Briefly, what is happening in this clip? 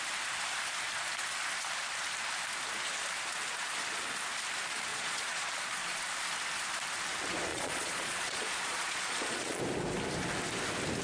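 Steady rain falling on tree leaves.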